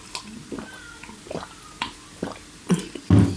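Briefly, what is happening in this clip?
Close-miked eating sounds of a man chewing tandoori chicken: a run of short wet smacks and clicks from the mouth.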